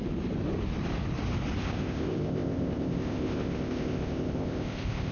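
Wind buffeting the microphone: a steady, loud low rumble with no break.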